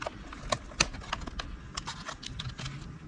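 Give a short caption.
Irregular light clicks and knocks of hands and a small screwdriver working on a mechanical keyboard, driving the screws back into the Corsair K95 RGB Platinum's case, with dull bumps of the keyboard against the bench.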